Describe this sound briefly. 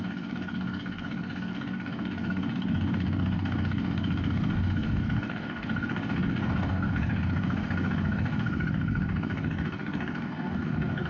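Single-cylinder diesel engine of a Kubota RT155 two-wheel walking tractor running steadily under load as it pulls a trailer of rice sacks.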